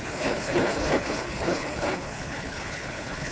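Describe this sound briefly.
Inside a moving electric train.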